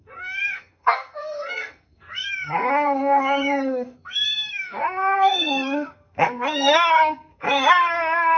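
Siberian husky "talking": a series of drawn-out, howling yowls that rise and fall in pitch, about seven calls in all. The shorter, higher calls come near the start and the longer, lower ones follow.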